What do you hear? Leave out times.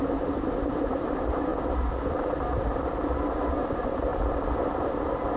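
Steady indoor room noise: a low rumble with an even hum and hiss, unbroken and with no distinct events.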